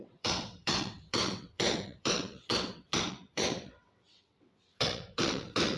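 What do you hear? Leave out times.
Hand hammer striking a chisel into a plastered masonry wall.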